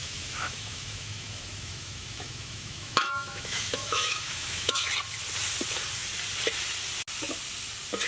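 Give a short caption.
Chopped pineapple sizzling in a wide metal wok while a spatula stirs and scrapes it against the pan.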